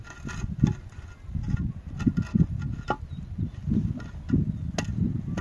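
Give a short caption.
A concrete block being shifted and pressed into place on a wet mortar bed: gritty scraping and rubbing.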